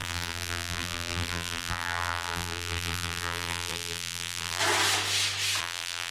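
Wall putty being rubbed by hand with a long tool across a plastered wall, a slow scratchy stroke every second or two, the loudest about one and a half seconds in.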